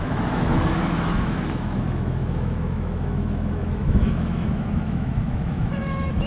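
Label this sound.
engine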